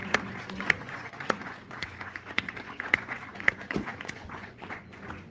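Theatre audience applauding in a large hall: sharp separate claps stand out over a light patter of clapping.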